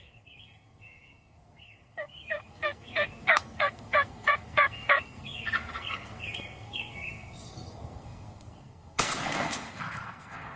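A run of about ten wild turkey yelps, evenly spaced at about three a second, then a few short calls, followed about eight and a half seconds in by a single 12-gauge-style shotgun blast with a short echoing tail: the shot at a gobbler about 55 yards out.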